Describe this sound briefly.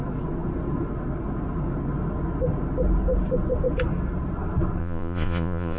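Low, steady rumble of a Jaguar E-Pace P200 heard from inside the cabin while driving.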